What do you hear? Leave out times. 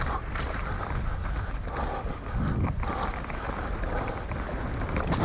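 Wind rushing over the microphone with a steady rumble and many short knocks and rattles, typical of a mountain bike ridden fast down a rough trail.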